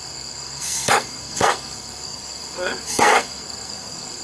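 Three sharp knocks, about a second in, a half second later and past the three-second mark, from hand tools worked against a log. A steady high insect chorus trills throughout.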